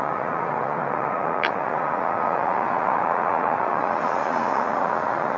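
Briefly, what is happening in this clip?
Jet engines of an approaching KLM Airbus A330 on final approach, gear down.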